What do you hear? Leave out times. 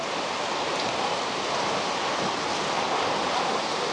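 Cyclone wind and heavy rain: a loud, steady, dense rush of wind-driven rain.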